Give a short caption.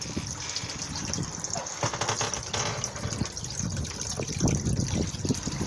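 Small garden fountain.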